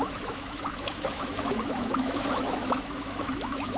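Aquarium water bubbling: many small, quick bubble blips over a steady low hum.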